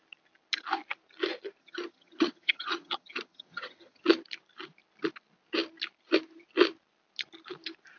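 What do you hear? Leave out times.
Close-miked chewing of a handful of bean sprouts, rice and fried tofu with chili sambal.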